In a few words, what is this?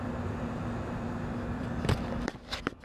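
air conditioner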